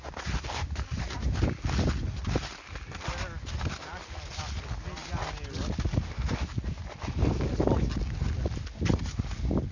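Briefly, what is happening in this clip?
Footsteps crunching and clattering over loose, blocky lava rubble.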